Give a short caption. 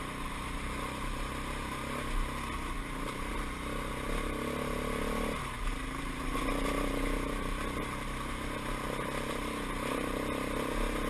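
Dirt bike engine running while riding a rough trail.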